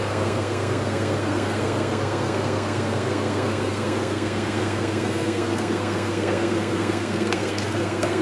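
Steady low mechanical hum, like a kitchen appliance or fan running, with a few faint clicks near the end from a ladle stirring haleem in a metal pot.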